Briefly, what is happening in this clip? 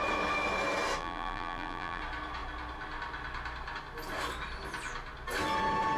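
Playback of an electroacoustic composition over loudspeakers: a dense, continuous texture of noise and sustained tones.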